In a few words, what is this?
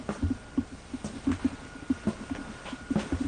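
camera handling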